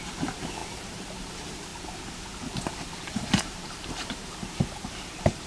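Footsteps and scrambling on the stones of a rocky creek bed: irregular clicks and knocks of shoes on rock, a few louder ones in the second half, over a faint steady hiss.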